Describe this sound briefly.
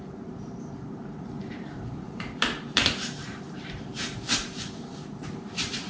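Apple corer-slicer being pushed down through a whole apple on a plastic cutting board.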